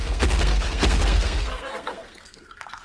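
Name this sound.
pouring tea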